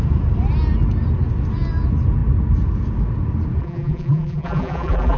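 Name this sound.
car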